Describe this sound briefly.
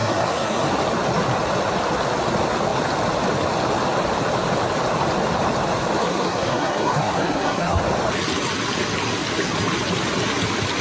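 Shallow mountain stream running over rocks.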